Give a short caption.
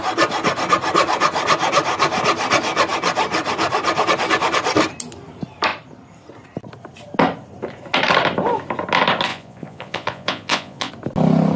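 Fine-toothed hand saw cutting into pine blocks in rapid back-and-forth strokes, in long stretches with short pauses.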